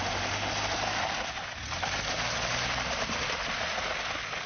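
Jeep Liberty in two-wheel drive sliding around on loose gravel, its engine revving while its spinning tyres throw gravel and dirt. The noise starts suddenly, dips briefly about two seconds in, then carries on.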